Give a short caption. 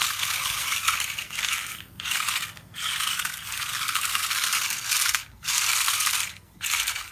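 Toy RC stunt car's small electric motors and gearboxes whirring in repeated stop-start bursts as it drives and spins on its mecanum roller wheels.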